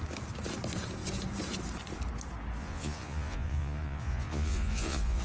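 Screwdriver turning out the small cover screws of a chainsaw carburetor, with scattered light clicks and taps of metal on metal as the tool and carburetor are handled. A low rumble grows louder in the second half.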